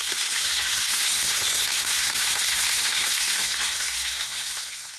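Fish fillets sizzling in a nonstick frying pan on a portable camp stove: a steady frying hiss with scattered small crackles and pops, fading in at the start and dying away just before the end.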